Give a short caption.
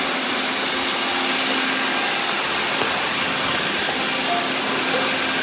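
Several robot vacuums running together on a tiled floor, a steady whirring of suction motors and brushes with a low hum underneath.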